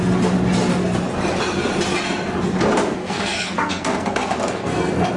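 Busy restaurant kitchen line: plates, metal pans and utensils clattering and clinking in quick, irregular knocks over a steady low hum.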